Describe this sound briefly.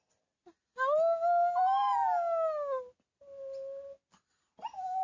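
Pomeranian dog howling with its head thrown back: a long howl that rises and falls, a short steady one.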